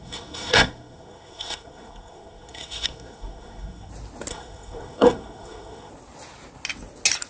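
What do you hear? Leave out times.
Kitchen utensils clinking and knocking against dishes and a clay mortar, about ten scattered sharp clicks at irregular intervals.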